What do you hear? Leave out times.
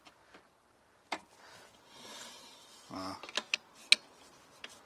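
Scattered sharp clicks and taps, about a dozen spread irregularly, as a tool levers the toothed adjuster wheel of a caravan's drum brake and the road wheel is turned by hand.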